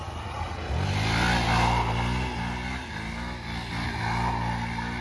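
Single-cylinder engine of a Hero XPulse 200 4V motorcycle revving. The revs jump sharply about half a second in, then are held high with the pitch shifting several times.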